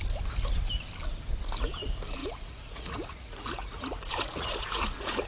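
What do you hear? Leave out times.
Small waves lapping against the side of a fishing boat.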